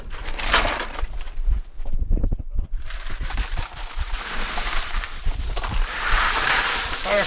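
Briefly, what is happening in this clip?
Ice being poured and shoveled over freshly caught tuna in a boat's fish box to chill the catch.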